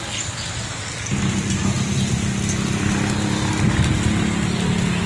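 Charcoal fire crackling and sizzling under a whole pig roasting on a spit, with scattered sharp pops. About a second in, a low steady hum joins it.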